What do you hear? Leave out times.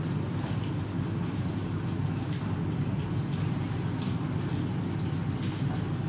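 Street noise: a steady low rumble of traffic, with scattered sharp clinks of ladles and bowls at a noodle stall and faint voices in the background.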